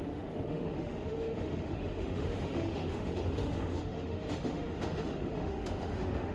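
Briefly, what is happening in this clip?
An R188 subway car on the 7 line running between stations, heard from inside the car: a steady rumble of wheels on rail that grows slightly louder.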